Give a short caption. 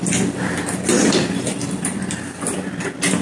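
Eating noises: metal forks clicking and scraping on plates of chowmein, with chewing and a couple of louder noodle slurps, over a low steady hum.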